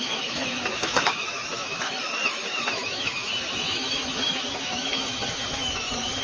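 A 1/10-scale RC car's motor and gear train whining as it drives off-road, the pitch wavering with the throttle, with a sharp click about a second in.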